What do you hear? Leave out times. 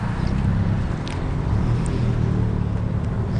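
Kawasaki Ninja 400's parallel-twin engine idling steadily, a low even rumble.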